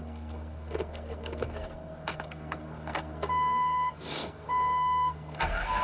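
Keys clicking and jangling at the ignition of a 1997 Jeep Wrangler TJ, two steady warning-chime beeps, then about five and a half seconds in the starter begins cranking the engine on a battery that is a little weak.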